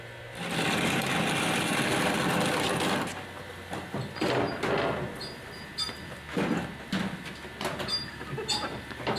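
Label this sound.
wheels and thumps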